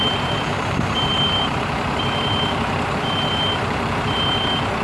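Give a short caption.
Diesel engine of a 1996 Freightliner FL70 digger derrick truck, a Cummins ISB 5.9 L straight-six, running steadily to drive the hydraulics as the Altec boom is raised.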